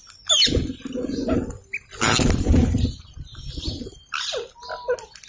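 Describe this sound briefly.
Flock of rose-ringed parakeets on the ground.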